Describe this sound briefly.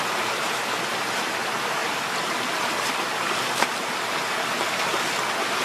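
Shallow creek water running over stones, a steady rushing.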